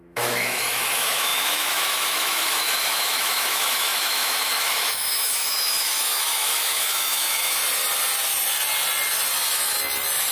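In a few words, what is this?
table saw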